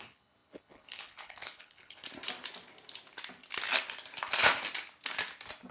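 Trading-card pack wrapper crinkling as a pack is opened and the cards are pulled out: an irregular run of crackles, loudest about three and a half to four and a half seconds in.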